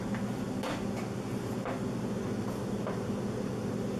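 A hand screwdriver driving in the screw that fastens a pedal onto a Cubii Jr elliptical exerciser: a few light clicks and knocks about a second apart, the sharpest about a second in, over a steady low hum.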